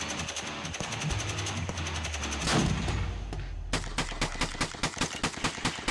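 Gunfire: a dense run of shots with one especially loud crack about three seconds in. From about four seconds there is a steady string of rapid semi-automatic shots, roughly five a second, from a scoped drum-magazine long gun.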